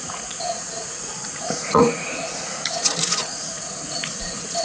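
Steady high-pitched insect chorus in the background, with one sharp knock about two seconds in, fitting a drinking glass set down on a glass tabletop, and a few faint clicks a second later.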